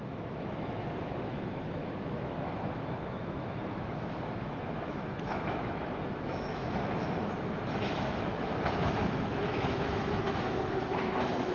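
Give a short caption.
Metro train pulling into the station from the tunnel: a steady rumble of wheels on rail with occasional clicks, and a whine that falls slowly in pitch as the train slows, growing a little louder as it runs along the platform.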